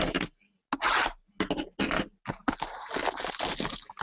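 Plastic shrink-wrap being torn off a sealed trading-card box and crumpled: a few sharp rips and scrapes, then steady crinkling of the plastic from about halfway through.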